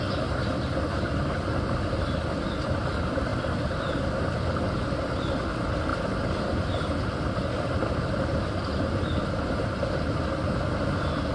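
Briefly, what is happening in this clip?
Floodwater rushing steadily through a small concrete culvert pipe under a sidewalk, a constant even wash of water noise, with faint short chirps over it.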